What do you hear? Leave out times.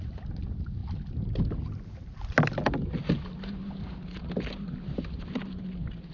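Spinning reel being wound while a hooked fish is played from a fishing kayak.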